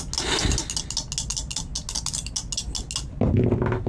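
Two dice rattling in cupped hands, a rapid run of clicks as they are shaken, then thrown onto a cloth table mat with a louder clatter about three and a half seconds in.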